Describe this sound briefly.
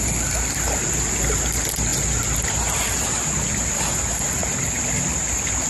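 Shallow creek water running steadily over a gravel riffle.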